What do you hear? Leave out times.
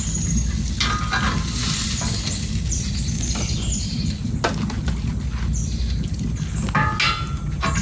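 Hot pork chops sizzling faintly as metal tongs lift them from a steel wood-stove cooker onto a metal pan, with scattered clicks of tongs on metal.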